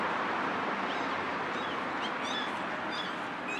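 Small birds chirping in the trees, a string of short high chirps starting about half a second in, over a steady background hiss of outdoor noise.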